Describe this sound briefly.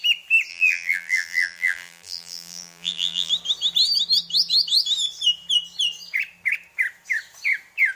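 Male green leafbird (cucak ijo) singing: phrases of rapid, repeated notes, each phrase stepping down in pitch, with short pauses between them.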